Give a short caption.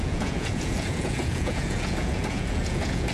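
Empty covered grain hopper wagons of a freight train rolling past at speed: a steady rumble of steel wheels on rail with continuous clickety-clack over the rail joints.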